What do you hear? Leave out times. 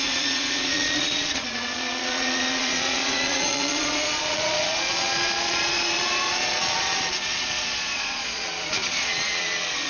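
Porsche race car engine heard from inside the cabin under hard acceleration. Its pitch climbs through the gears, dropping at each upshift.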